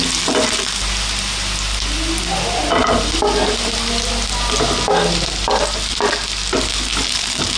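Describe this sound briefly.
Minced garlic and other chopped aromatics sizzling in hot oil in a nonstick pan, stirred with a wooden spatula that knocks and scrapes against the pan.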